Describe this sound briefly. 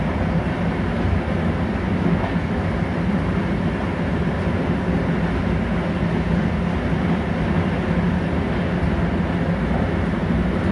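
Interior running noise of an InterCity passenger coach under way: a steady, loud rolling rumble of wheels on rail.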